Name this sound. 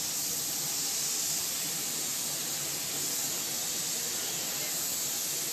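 spray gun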